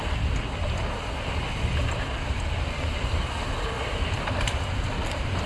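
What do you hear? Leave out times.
Wind rushing on the microphone and tyre noise from a mountain bike rolling down a dirt trail, with scattered light clicks and rattles.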